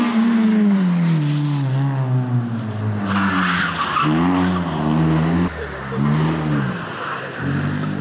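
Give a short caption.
Peugeot 206 RC's 2.0-litre four-cylinder petrol engine revving hard, its pitch climbing and dropping again and again as it accelerates, shifts and lifts off through a run of corners.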